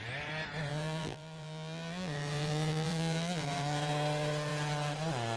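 Two-stroke dirt bike engine accelerating hard, its pitch climbing and then dropping at each of three gear changes, about one and a half, three and four and a half seconds in.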